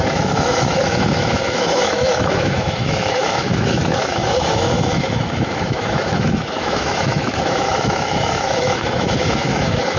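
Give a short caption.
CZEM Drill One electric enduro bike being ridden off-road. The motor's whine rises and falls in pitch as speed changes, over a steady rush of noise.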